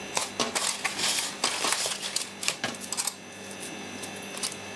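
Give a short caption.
Fresh herbs, thyme among them, being stripped from their stems and torn by hand.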